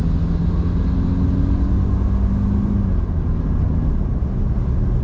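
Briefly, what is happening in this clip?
Car travelling at freeway speed: a steady low road and tyre rumble with engine noise.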